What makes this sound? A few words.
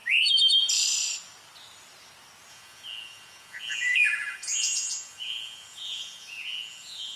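bird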